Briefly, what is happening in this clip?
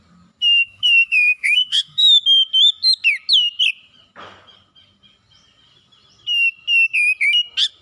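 Oriental magpie-robin singing.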